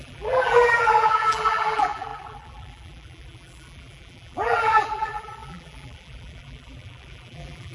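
Kendo fencers' kiai shouts: a long, drawn-out yell of about a second and a half near the start, then a shorter yell about four and a half seconds in, over a steady low hum.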